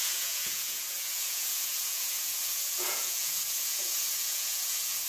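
Shredded spiced chicken frying in hot oil in a pot, sizzling steadily. Near the end come a few light knocks as a spoon stirs against the pot.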